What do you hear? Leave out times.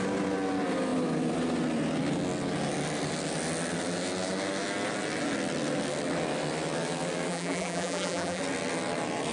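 Several tuned 125cc four-stroke underbone racing motorcycles running at high revs, their engine notes rising and falling as they accelerate, shift and pass.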